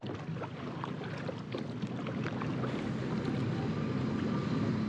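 Kayak paddles dipping and dripping in lagoon water, small splashes over a steady rush of wind on the microphone.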